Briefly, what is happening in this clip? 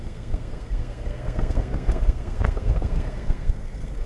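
Motorcycle riding along at speed: wind buffeting the microphone over the steady drone of the bike's engine, swelling louder in gusts a few times.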